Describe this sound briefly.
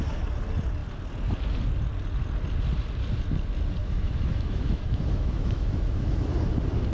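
Heavy wind rumble on the microphone while riding a bicycle.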